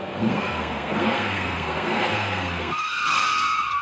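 A motor vehicle engine running and revving, its pitch rising several times. About three seconds in the engine sound drops away and a steady high tone takes over.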